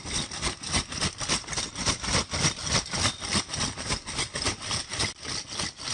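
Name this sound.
bottle caps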